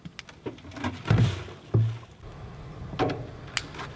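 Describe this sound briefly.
Maple sap being poured from a plastic bucket into the boiling pan of a wood-fired evaporator: sharp knocks and thumps of the bucket against the pan.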